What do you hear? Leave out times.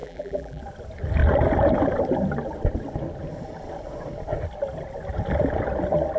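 Scuba diver's breathing heard underwater.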